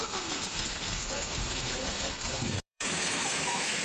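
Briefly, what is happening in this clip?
Hailstorm: hail and heavy rain pelting the ground in a dense, steady hiss.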